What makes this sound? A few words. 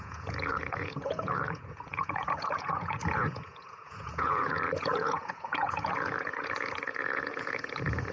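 water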